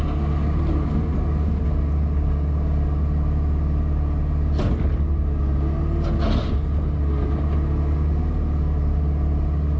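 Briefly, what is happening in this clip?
Diesel engine of a JCB Pothole Pro wheeled excavator running steadily under load while the digging arm works, heard from inside the cab.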